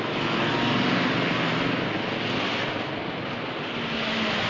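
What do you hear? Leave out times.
Heavy city street traffic: many car engines running and passing in a dense, shifting din.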